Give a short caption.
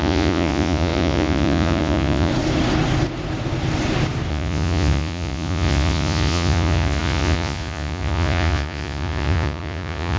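A train rolling past, a steady heavy rumble of wheels on rail.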